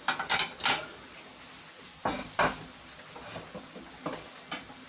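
Kitchenware clattering as a ceramic plate and a lidded metal casserole are set down on a wooden cutting board. There is a quick run of knocks in the first second, then two louder clunks about two and a half seconds in, and a few lighter taps later.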